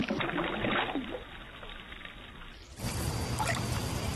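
Water splashing at a pond surface as a caught fish is let go by hand, then gurgling and dripping that fade within about a second and a half. A faint, steady outdoor background follows.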